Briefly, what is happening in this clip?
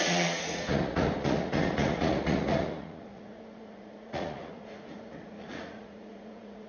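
Cut-off wheel cutting sheet steel along a car's quarter-panel wheel arch.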